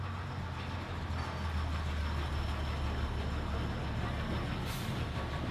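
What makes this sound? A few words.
diesel locomotive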